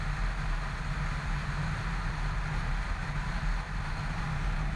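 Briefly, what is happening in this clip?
Yamaha FZ6 inline-four engine running steadily at highway cruising speed, mixed with constant wind and road noise from riding.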